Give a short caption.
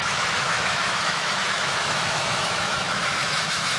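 Steam locomotive Western Maryland 734, a 1916 Baldwin-built 2-8-0 Consolidation, running past close by, its steam hissing and its wheels on the rails making a steady, continuous noise.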